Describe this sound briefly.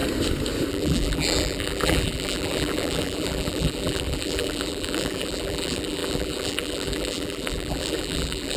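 Mountain bike riding down a gravel forest road, heard from a rider-mounted action camera: a steady low rumble of wind and tyres on loose stone, with frequent sharp clicks and knocks from stones and the bike rattling.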